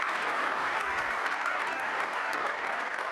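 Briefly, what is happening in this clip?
A large audience clapping steadily and loudly.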